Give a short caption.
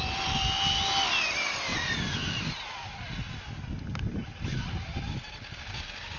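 Radio-controlled cars racing on asphalt, their small motors whining up and down in pitch as they speed up and slow down in repeated passes, over low wind rumble on the microphone.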